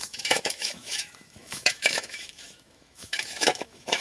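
A dozen or so irregular crunches and clinks of stones and rubble, sharp knocks spread unevenly with short quiet gaps between them.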